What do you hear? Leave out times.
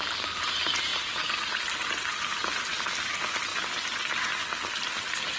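A neyyappam, a rice and jaggery batter fritter, deep-frying in moderately hot oil in an iron kadai.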